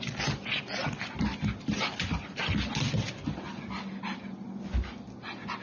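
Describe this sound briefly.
A pug panting close to the microphone, in quick, uneven breaths.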